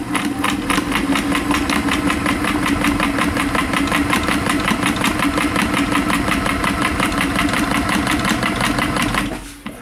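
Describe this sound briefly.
Kenmore 158.1040 sewing machine running a straight seam at its longest stitch length.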